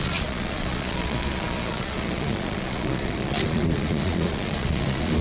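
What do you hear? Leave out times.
Cars driving slowly through a flooded street.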